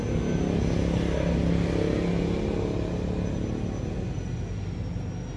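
Kubota L3001 tractor's diesel engine idling steadily, heard up close from the engine bay.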